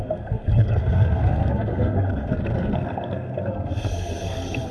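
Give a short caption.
Scuba breathing heard underwater.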